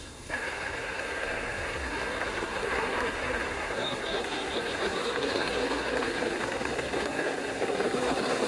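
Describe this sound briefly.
Electric motor and propeller of a 1.1 m foam RC Cessna 400 model running on a 3-cell LiPo as it rolls along an asphalt runway.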